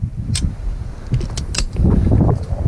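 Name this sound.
shotgun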